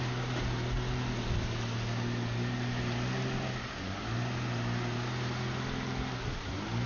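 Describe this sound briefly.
An engine running steadily.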